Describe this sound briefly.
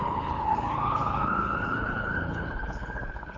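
An emergency-vehicle siren wailing.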